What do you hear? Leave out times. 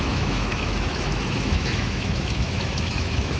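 Steady outdoor background noise with a low rumble and an even hiss, with no distinct events.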